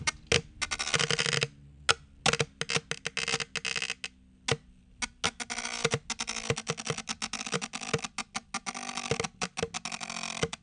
Sound effects > Objects / House appliances
Beyblade Plastic-packaging
plastic, rubbing, Beyblade-X, SM57, Beyblade, Dare2025-08, metal, FR-AV2, Shure, Tascam, Dare2025-Friction